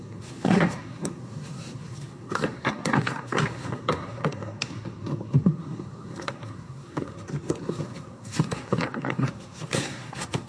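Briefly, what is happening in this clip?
Hard plastic air filter housing and rubber intake duct being handled and seated: scattered clicks, knocks and scraping of plastic parts.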